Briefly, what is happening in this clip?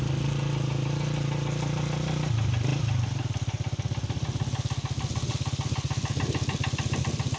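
Motorcycle engine running steadily under way.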